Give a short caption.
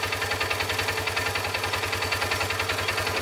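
Polaris RZR 570's single-cylinder engine idling steadily with an even, rapid pulse. It is running after being started by bridging the starter solenoid terminals with a spanner, bypassing a failed brake light switch.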